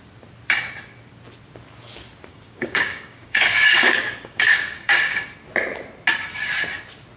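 Steel fencing blades clashing: one clink about half a second in, then a quick run of about eight sharp metallic strikes, each with a brief ring, as the blades are engaged in a fencing lesson drill.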